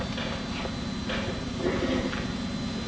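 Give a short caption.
Paintbrush dabbing and stroking paint onto watercolour paper: faint, irregular soft taps over a steady low hum.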